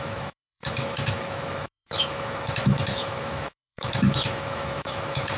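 Computer mouse and keyboard clicks at a desk: short bunches of three to five quick clicks about every second and a half, some with a soft low thud. The clicks come from repeating a CAD offset command, picking a line, then its side.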